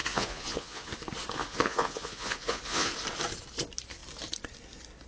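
Thin plastic bag crinkling and rustling as oscilloscope probes are pulled out of it, with scattered small clicks. It dies down near the end.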